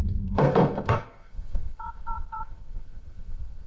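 Three quick thuds about half a second in, then three short, identical beeps of a mobile phone's keypad tones as the same key is pressed three times.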